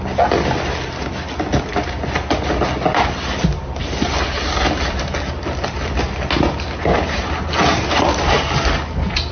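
Plastic bag and kraft paper sleeve crinkling and rustling as a bagged potted plant is worked out of the sleeve, with a few short, sharper crackles.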